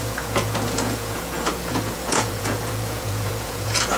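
Scattered light plastic clicks and taps as the small door trim panel at the mirror corner is handled and pulled free of its clips, with one sharper click about two seconds in. A faint low hum comes and goes underneath.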